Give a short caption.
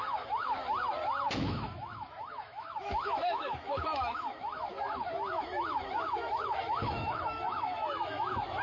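Siren in a fast yelp.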